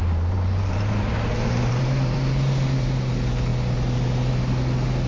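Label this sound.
airplane engine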